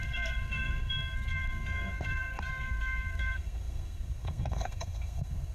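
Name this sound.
crossing bell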